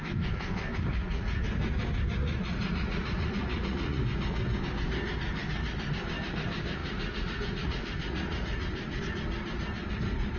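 Model railroad train running on the layout: a steady mechanical running noise with a fast, even ticking several times a second.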